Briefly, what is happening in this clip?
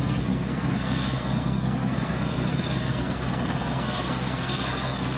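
Royal Navy AgustaWestland Merlin HM2 helicopter hovering close by: steady rotor thrum and engine noise from its three turboshaft engines, with a thin high whine over it.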